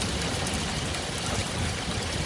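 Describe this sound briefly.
Heavy rain falling steadily, a dense even hiss with scattered sharp ticks of drops striking nearby surfaces.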